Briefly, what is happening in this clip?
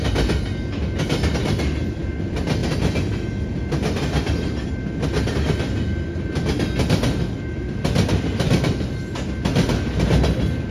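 Freight train's wheels banging across a cut-rail railroad diamond.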